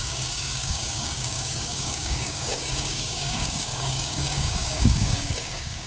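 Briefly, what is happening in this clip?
Carrots, chicken, onion and garlic frying in oil in a pan, sizzling steadily.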